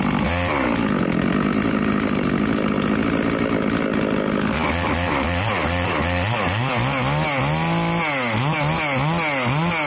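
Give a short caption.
Holzfforma G660 chainsaw, a Stihl 066 clone with a two-stroke engine, running without cutting, its revs rising and falling over and over with a few stretches held high. The saw is new out of the box and its carburettor has not been adjusted.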